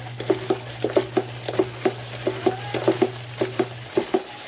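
Rhythmic scrubbing strokes, about four a second, of a long-handled cleaning tool worked back and forth over a tiled floor. A low steady hum runs underneath and stops about four seconds in.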